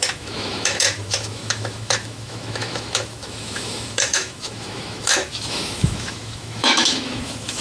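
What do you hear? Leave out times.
Metal wrench clinking and tapping against the nuts and fittings at the base of a carburetor: irregular sharp metallic clicks, a few of them louder.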